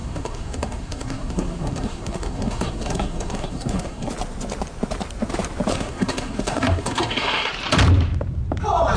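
Horse's hooves clip-clopping on a gravel road, getting louder as the horse comes closer. A heavy thud about eight seconds in is the loudest sound.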